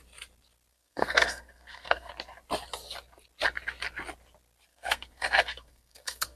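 Paper banknotes rustling and crinkling as bills are counted and slid into a clear binder pocket, in several short bursts with brief pauses between.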